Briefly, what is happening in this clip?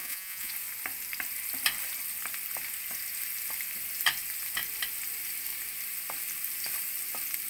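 Chopped spring onion and garlic sizzling in olive oil in a hot pan, with a utensil clicking and scraping against the pan as they are stirred; the sizzle grows slowly louder.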